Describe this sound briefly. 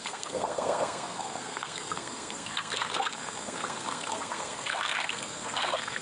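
Wet mud squelching and shallow water splashing and trickling in irregular bursts as mussels are dug out of the mud by hand. A steady high thin tone runs underneath.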